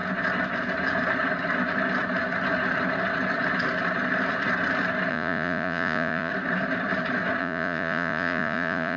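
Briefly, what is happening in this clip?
Kart running fast down an asphalt road: a steady, unchanging drone of road and rolling noise that holds the same pitch throughout.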